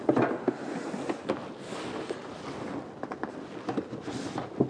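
Cardboard packaging being handled: a stiff outer box sleeve rubbing and scraping as it slides off an inner box, with a few light knocks and taps.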